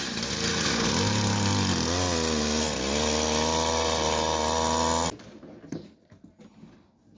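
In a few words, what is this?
chainsaw engine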